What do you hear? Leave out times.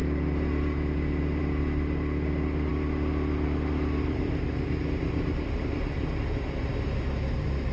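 Sport motorcycle engine heard from a helmet chin-mounted camera while riding, mixed with wind noise on the microphone.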